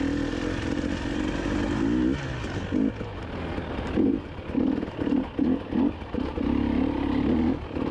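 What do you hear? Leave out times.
300 cc two-stroke enduro motorcycle being ridden hard, its engine revving up and down with the throttle.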